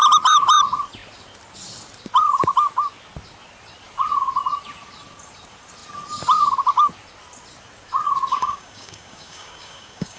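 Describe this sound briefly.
Zebra dove (perkutut) cooing.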